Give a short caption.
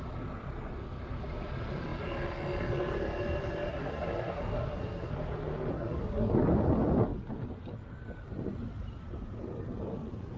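A vehicle's engine running while driving, with road and wind noise.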